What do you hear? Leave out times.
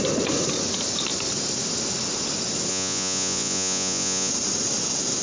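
Steady high-pitched buzz of summer insects in woodland.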